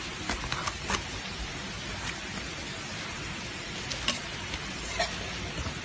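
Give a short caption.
A knife cutting the cheeks out of raw cod heads: scattered small clicks and scrapes of the blade on bone and flesh, over a steady hiss.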